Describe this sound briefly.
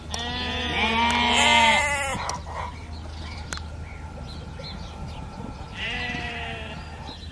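Cattle mooing, several long calls one after another.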